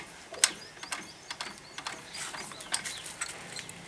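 Irregular sharp metal clicks and clinks of an adjustable spanner working a nut on an old diesel engine's fittings, with the engine stopped.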